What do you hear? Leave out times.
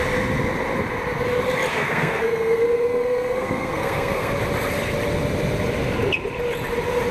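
Go-kart engine running hard under the seat, its pitch dipping in the corners and climbing again on the straights.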